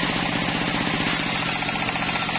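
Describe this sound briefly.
Homemade table circular saw running steadily and ripping wooden planks lengthwise. A steady machine drone lies under a hissing cutting noise that shifts several times as boards are fed through the blade.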